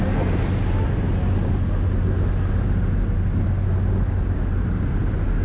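Light aircraft's propeller engine running steadily as a loud, low hum, with wind rushing in through the open door in flight.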